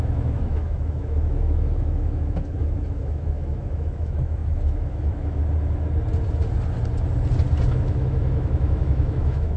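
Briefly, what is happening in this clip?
Engine and road rumble of a lorry heard from inside its cab as it moves slowly in traffic: a steady low rumble with a hum that wavers in pitch.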